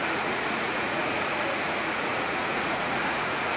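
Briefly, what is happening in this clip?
Heavy rain falling on a sports hall's roof.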